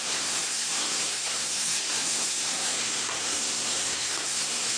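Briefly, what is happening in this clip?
Total-closure shrink-wrapping machine running.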